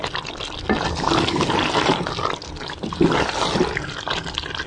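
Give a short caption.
Chicken karahi sizzling and bubbling in a metal pot as it is stirred with a wooden spatula, with irregular crackles and soft scrapes of the spatula against the pot. The dish is nearly done, its sauce cooked down.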